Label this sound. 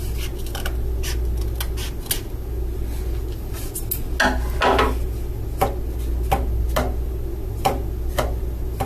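cardboard tube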